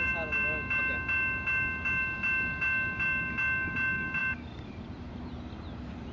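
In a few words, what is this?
crossing bell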